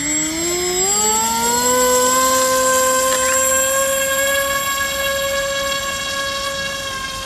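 Electric motor and propeller of a small foam RC ground-effect model spinning up as the throttle is opened, its whine climbing in pitch over about two seconds and then holding steady. The whine slowly fades as the model skims away across the water.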